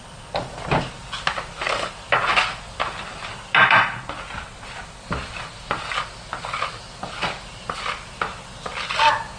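Irregular knocks and clatter of kitchen work on a bakery work surface, with the sharpest knock about three and a half seconds in.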